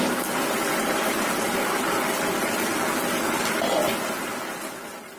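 Chicken pieces in thick tomato sauce sizzling and bubbling in a frying pan, with two sharp knocks, one just after the start and one about four seconds in. The sound fades out near the end.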